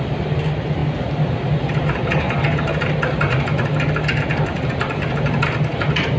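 A steady low rumble like an engine running, from the show's opening soundscape played over the hall's speakers, with a rapid patter of short clicks from about two seconds in.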